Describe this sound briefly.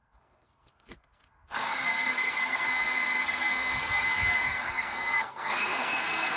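A handheld electric power tool's motor switching on and running steadily with a high whine.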